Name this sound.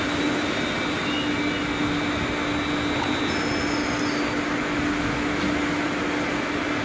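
train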